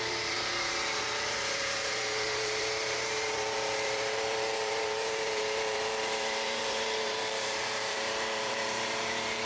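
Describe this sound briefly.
Compact WAP Ágil electric pressure washer running steadily under load, driving a snow foam lance, with the hiss of foam spraying out.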